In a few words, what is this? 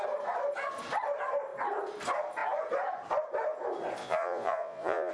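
dog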